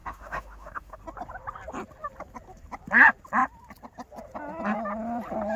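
Free-range chickens clucking and calling, with one loud short call about two and a half seconds in and a longer drawn-out call near the end.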